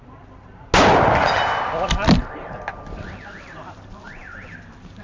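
A single shot from a Ruger Precision Rifle in .308, a sudden loud crack about half a second in that echoes and fades over about two seconds, with a second sharp crack about a second and a half later. From about two and a half seconds in, an alarm wails repeatedly up and down in pitch.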